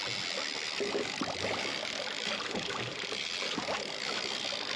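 Water lapping and trickling, with a few faint scattered knocks.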